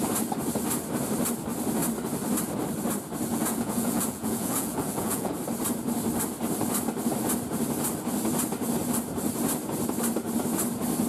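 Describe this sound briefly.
Steam-hauled heritage train running at speed, heard from a carriage window: a steady, loud rumble of the carriages on the track with a fast, even beat.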